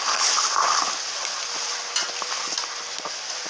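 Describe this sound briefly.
Footsteps and grass rustling as someone moves along a narrow dirt path through tall grass, with scattered short crunches.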